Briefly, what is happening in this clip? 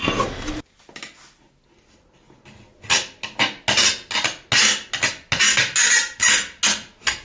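Metal clinks, taps and knocks of hand tools and parts on the steel casing of a pendant motor's foot-pedal speed control as it is taken apart.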